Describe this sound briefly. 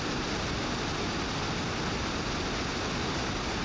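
The Rhine Falls, a large waterfall.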